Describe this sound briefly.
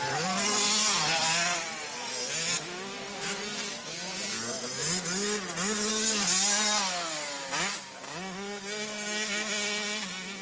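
Several small two-stroke 65cc motocross bikes revving hard around the dirt track, their engine notes repeatedly climbing and dropping through the gears.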